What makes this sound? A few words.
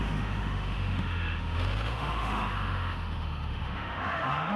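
cattle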